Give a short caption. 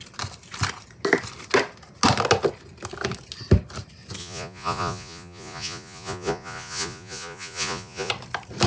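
Packaging being torn open and crumpled by hand as a small item is unwrapped.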